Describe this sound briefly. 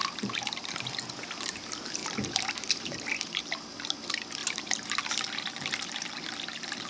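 Ceramic cat drinking fountain running: water spilling over the rim of its central column and trickling steadily into the bowl, with many small splashes and drips.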